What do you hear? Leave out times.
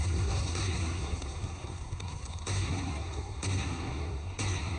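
Trailer soundtrack.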